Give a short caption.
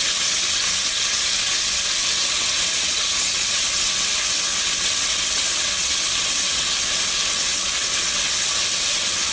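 Oil and seasoning frying in a metal pot, with a steady sizzle while a spoon stirs it.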